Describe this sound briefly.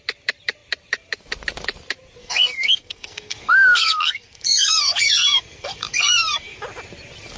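Indian ringneck parakeets calling.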